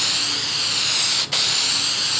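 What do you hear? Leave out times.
Clear shellac being sprayed onto a wooden tabletop.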